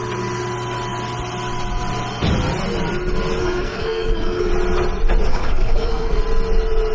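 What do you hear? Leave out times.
John Deere 544K wheel loader's diesel engine running as the loader drives and manoeuvres, with higher whining tones coming and going.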